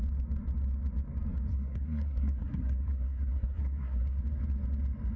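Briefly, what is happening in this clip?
Wind buffeting a bike-mounted action camera's microphone during a road bike ride, a loud, steady low rumble mixed with tyre noise on tarmac.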